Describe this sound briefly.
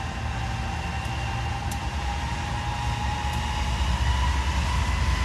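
Freeport-McMoRan EMD GP38 diesel locomotives coming down a steep grade, their non-turbocharged engines rumbling under a steady whine typical of dynamic braking, growing louder as they approach.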